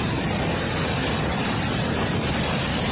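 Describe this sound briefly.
Waterfall running: a loud, steady rush of white water pouring down over rocks.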